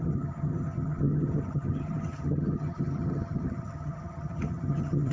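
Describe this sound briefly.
A tug boat's diesel engine running steadily: an uneven low rumble with a faint steady whine above it.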